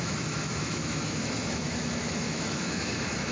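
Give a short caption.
Steady, loud drone of running industrial plant machinery: an even low hum under a wide hiss.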